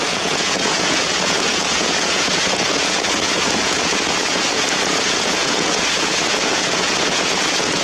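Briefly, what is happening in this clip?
Heavy rain falling steadily on rocks and leaves, an even hiss that holds at the same level throughout.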